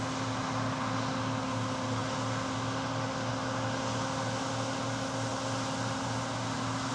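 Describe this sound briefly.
John Deere C670i HillMaster combine harvester running steadily while harvesting wheat: engine hum and threshing machinery.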